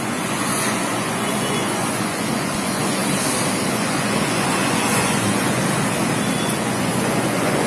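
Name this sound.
ambient noise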